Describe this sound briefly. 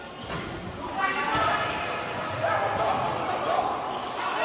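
A basketball bouncing on a gym floor.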